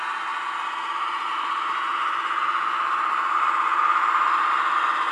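Sound-fitted Hornby Sentinel 0-6-0DH model diesel shunter: its ESU LokSound decoder plays diesel engine running sound through a small Sugarcube speaker, a steady, thin engine drone that grows a little louder about three and a half seconds in.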